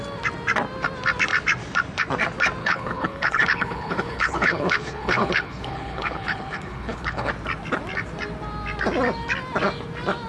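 Ducks pecking corn kernels off a wooden table: a quick, irregular run of sharp clacks of bills on the boards, with a few quacks in between.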